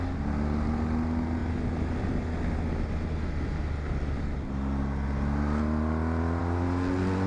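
BMW R 1250 GS flat-twin motorcycle engine running on the road with wind rush over the microphone. The engine note steps down about four and a half seconds in as the bike slows, then climbs slowly.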